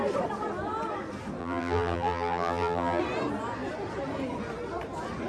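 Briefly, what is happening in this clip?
Crowd chatter: many voices talking at once, children's among them, with no single voice standing out.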